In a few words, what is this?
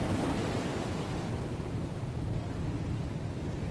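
ocean waves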